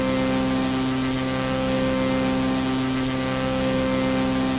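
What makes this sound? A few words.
hum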